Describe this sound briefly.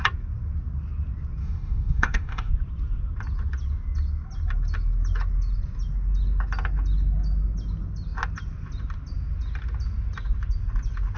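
Scattered sharp clicks and light knocks from hands working the plastic rear turn-indicator housing and bulb holder of a Vespa PX, over a steady low outdoor rumble.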